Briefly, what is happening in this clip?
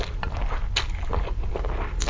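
A person chewing mouthfuls of stir-fried rice vermicelli with fried tofu close to a clip-on microphone, with frequent irregular crunches and clicks.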